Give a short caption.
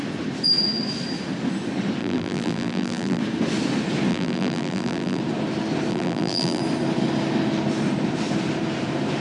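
A loaded coal train's cars rolling past: a steady rumble with wheel clicks over the rail joints, and a few brief high-pitched wheel squeals.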